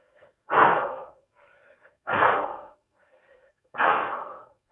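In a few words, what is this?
breathing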